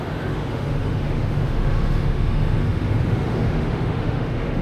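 Steady low rumbling outdoor noise, strongest in the bass, growing slightly louder about a second in.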